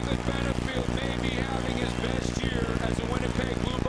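A voice over a steady, low, droning hum.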